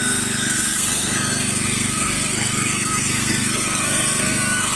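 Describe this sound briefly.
Trailer-mounted pressure washer's engine and pump running steadily, pushing clean water through the downstream chemical injector to flush it out, with the water hissing out onto the pavement.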